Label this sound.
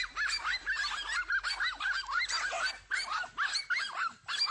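fowl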